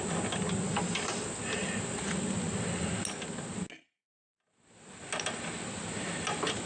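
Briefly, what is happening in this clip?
Scattered clicks, taps and small metal rattles of hands working on a lawn mower's engine parts, with no engine running, over a steady background hiss and a thin high steady tone.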